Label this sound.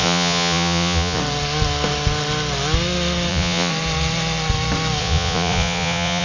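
chainsaw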